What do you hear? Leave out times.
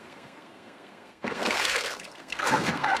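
Seal barking.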